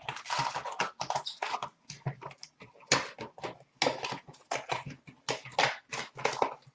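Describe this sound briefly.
Wrappers crinkling and tearing in irregular bursts as a box of Upper Deck Trilogy hockey cards is opened and its packs are ripped open.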